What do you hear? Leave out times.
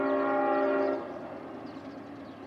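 Five-chime Leslie RS-5T air horn on the lead locomotive, blowing about nine blasts in the long-long-short-long grade-crossing pattern as the train approaches. Under the horn, the rumble of the approaching train slowly grows louder.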